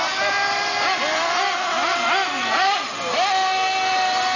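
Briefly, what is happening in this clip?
Several radio-controlled model cars racing, their motors revving, the pitch rising and falling as each car speeds up and slows.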